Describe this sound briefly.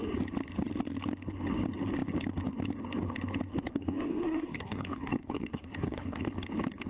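A bike's motor running under load, its pitch rising and falling over and over as the bike speeds up and slows along a rough trail, with constant knocks and rattles from the ride.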